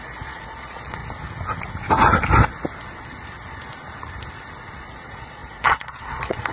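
A short burst of rushing noise about one and a half seconds in, then a single sharp crack about five and a half seconds in, the loudest sound, over a faint steady background hiss.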